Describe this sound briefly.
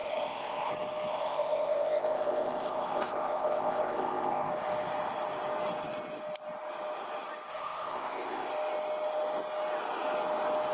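Steady jet-aircraft turbine noise on the airport apron.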